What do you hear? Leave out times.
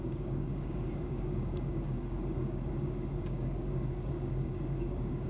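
Steady cabin noise of a Boeing 737-800 in flight, heard from inside the cabin beside its CFM56-7B engine: a constant drone of engine and airflow with a low, even hum.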